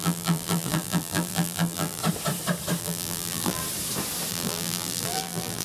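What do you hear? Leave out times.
GWR 57xx-class pannier tank steam locomotive 5764 working under power.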